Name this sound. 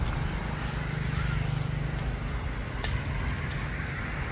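vehicle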